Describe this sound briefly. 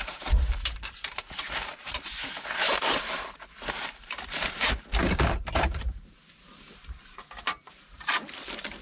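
Camp gear being handled and packed inside a car: a small metal folding table slid into its fabric storage bag, with stretches of rustling and a string of knocks and thunks.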